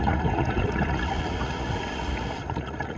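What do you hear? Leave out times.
Scuba regulator breathing heard underwater.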